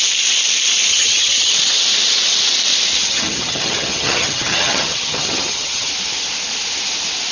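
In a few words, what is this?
waterfall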